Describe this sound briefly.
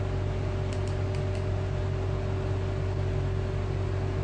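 Steady electrical hum and hiss.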